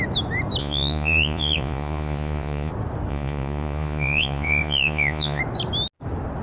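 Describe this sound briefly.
Oriental magpie-robin singing.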